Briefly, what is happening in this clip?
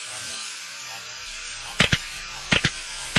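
Steady electric buzzing hiss.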